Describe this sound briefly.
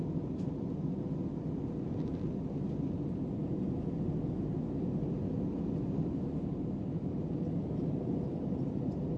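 Steady jet airliner cabin noise in cruise flight: an even, unbroken rush of engines and airflow, with a faint steady hum above it.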